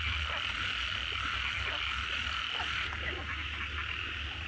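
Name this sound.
frog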